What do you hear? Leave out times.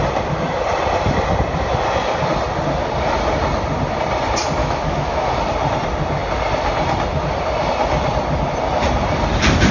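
Container freight train hauled by an EH500 electric locomotive passing through at speed, its wheels clattering over the rail joints wagon after wagon.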